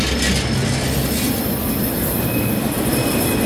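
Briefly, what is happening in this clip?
CSX freight train passing at close range: loaded container flatcars roll by with steady wheel noise.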